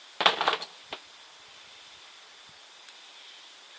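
Bonsai scissors cutting back a juniper branch: a short, loud metallic snip and rustle of several quick clicks about half a second in, then a single sharp click about a second in.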